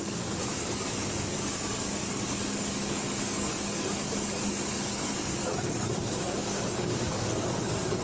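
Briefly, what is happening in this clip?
Dornier Do 27's piston engine and propeller heard from inside the cockpit, a steady loud drone.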